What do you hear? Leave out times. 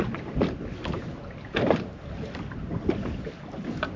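Small boat on open water.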